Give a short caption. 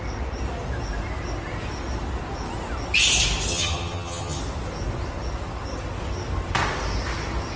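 Forest ambience with an insect chirping in a steady, even pulse.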